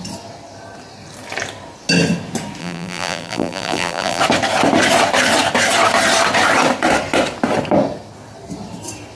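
A spatula stirring and scraping cake batter in a plastic bowl: a run of quick repeated strokes that starts about one and a half seconds in and stops about seven and a half seconds in.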